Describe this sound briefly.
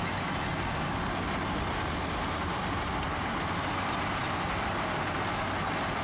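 Heavy earthmoving machinery at work, its diesel engine running steadily, with a constant low engine hum under a dense mechanical din.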